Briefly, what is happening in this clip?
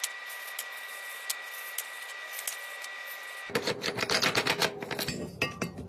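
A run of short kitchen refilling sounds: containers clinking and rubbing, and rattling crackles.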